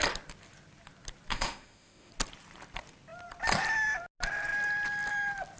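A few sharp knocks as wet mud is worked in a wooden brick mould. A rooster crows near the end, its last note held for about a second before dropping away.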